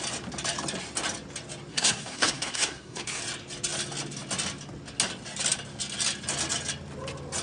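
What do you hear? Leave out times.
Lit charcoal briquettes tumbling out of a metal chimney starter onto a grill's charcoal grate, clinking and rattling, with the metal chimney scraping and knocking against the grill. The clatter is irregular and comes in louder spells.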